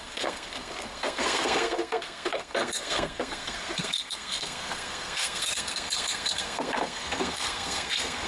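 Knocks, a scrape and light metallic clinks: a plastic cool-box mash tun being set down on top of the boiler, then copper pipe being fitted to it.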